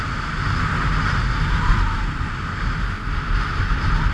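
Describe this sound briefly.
Motorcycle on the move at road speed: steady wind rush over the microphone mixed with engine and road noise.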